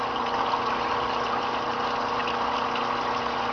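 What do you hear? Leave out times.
Garden pond pump running with a steady hum, with water trickling and splashing under it.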